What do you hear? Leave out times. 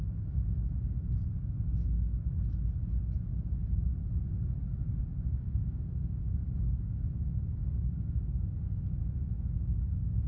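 Steady low rumble heard from the open bridge wing of a container ship under way, with a faint steady higher tone and a few scattered faint ticks.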